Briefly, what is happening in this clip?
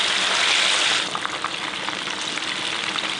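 Whole marinated fish deep-frying in hot oil in a frying pan.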